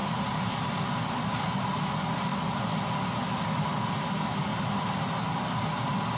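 Steady hiss and low hum of fried rice cooking in a wok on a gas stove as it is stirred, with a faint high whine.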